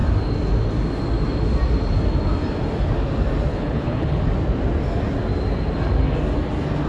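Steady low rumble of busy city ambience, with a faint thin high whine that comes and goes twice.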